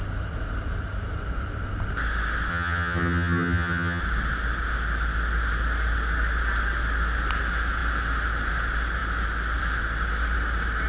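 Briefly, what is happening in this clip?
Sportfishing boat running at speed: a steady drone of its engines with the rush of water and wind along the hull.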